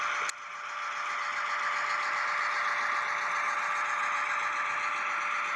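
Model diesel locomotive X35 running past with its train of wagons, giving a steady engine-like drone with wheel and rail noise. The sound breaks off for an instant about half a second in, then builds back up.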